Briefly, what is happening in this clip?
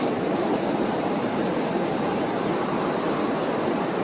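Night insects chirring: a steady high-pitched trill with a pulsing chirp repeating above it, over faint background noise.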